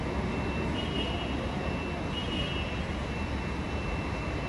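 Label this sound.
bus engine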